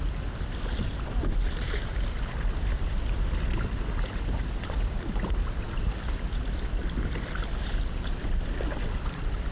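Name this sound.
kayak paddle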